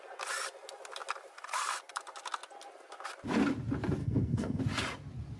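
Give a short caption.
Cordless drill-driver running in short bursts to back out the screws of a CRT TV's plastic back cover.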